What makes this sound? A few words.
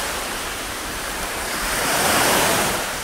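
ocean waves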